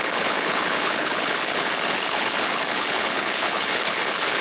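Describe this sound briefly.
Machinery running in a fiber laser engraving setup.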